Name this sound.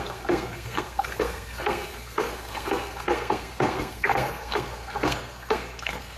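stirring water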